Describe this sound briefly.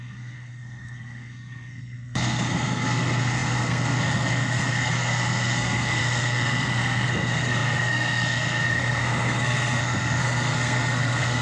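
Combine harvester running while harvesting wheat.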